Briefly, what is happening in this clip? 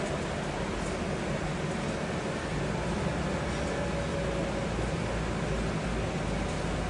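Scania N250UD double-decker bus, its five-cylinder diesel and drivetrain running steadily, heard from inside the upper deck.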